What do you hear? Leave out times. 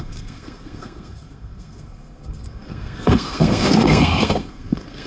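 Items being handled in a cluttered box.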